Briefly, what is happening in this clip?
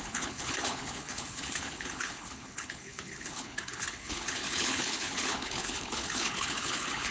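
Wire shopping cart rolling across a hard concrete store floor, its wheels and metal basket rattling continuously.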